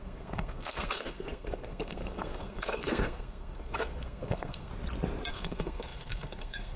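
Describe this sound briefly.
Close-miked eating of saucy noodles: a person slurping strands in and chewing with wet mouth sounds.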